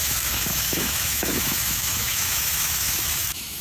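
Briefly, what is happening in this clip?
Diced chicken breast sizzling as it fries in a wok over a wood fire, with the wooden spatula's occasional light taps and scrapes against the pan as it is stirred.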